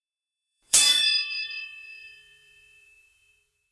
Sound effects > Objects / House appliances
Tanjiro or HF inspired silverware sword hit w ringout V2 01202026
anime, attack, battle, blade, clang, combat, demonslayer, ding, duel, epee, fantasy, fate, fight, fighting, hit, impact, karate, knight, kung-fu, martialarts, medieval, melee, metal, ring, ringout, sword, swords, ting, war, weapon